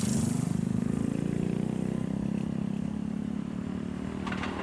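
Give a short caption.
JR West 223 series electric train approaching along curved track.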